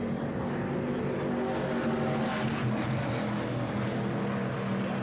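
NASCAR-style stock car V8 engines running at speed on an oval, a loud steady drone that holds nearly one pitch.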